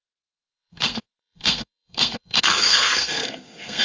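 Typewriter key strikes for the title's lettering: three sharp clacks about half a second apart, then a fourth that runs into a longer rough rustling noise.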